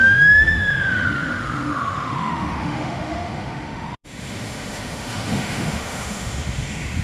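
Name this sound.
siren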